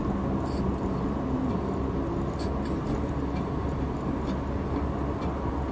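Steady in-cabin road and tyre noise with a low engine hum from a Honda Civic cruising at about 70–75 km/h.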